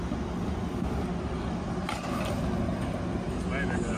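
Stunt scooter wheels rolling on concrete with a steady low rumble, a light knock about a second in, then a sharp smack about two seconds in as the scooter lands a jump.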